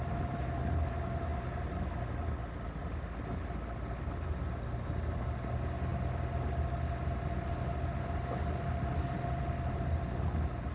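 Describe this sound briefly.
Suzuki Grand Vitara SUV driving along a gravel track, heard from a camera on its roof: a steady low engine hum and tyre noise.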